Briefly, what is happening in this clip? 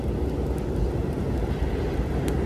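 Storm wind rumbling steadily, with howling gusts that rise and fall in pitch, over the scattered sharp pops and crackles of a wood fire.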